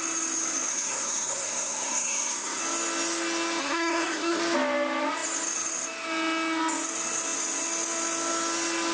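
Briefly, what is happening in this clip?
CNC milling spindle whining at a steady pitch while an end mill cuts into a 10 mm aluminium plate.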